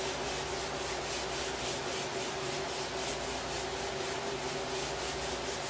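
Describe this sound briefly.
An alcohol swab rubbed back and forth in quick, even strokes over a motorcycle's plastic side panel, cleaning the surface before a vinyl graphic goes on. A steady hum runs underneath.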